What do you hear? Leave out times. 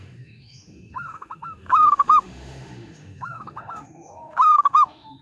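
Zebra dove (perkutut) calling.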